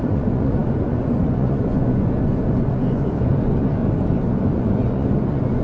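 Steady, even roar of a jet airliner in cruise, strongest in the low range and unchanging throughout.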